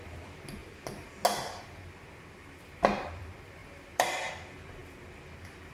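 Utensils knocking against a plastic mixing bowl while minced beef is being mixed: a few light taps, then three sharper knocks spread over a few seconds.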